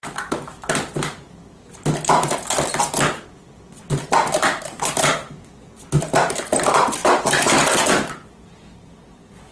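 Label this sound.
stacking cups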